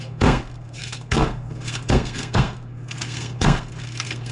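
A springform pan of cheesecake batter knocked down against the countertop six times, about a second apart, to bring air bubbles up out of the batter. A steady low hum runs underneath.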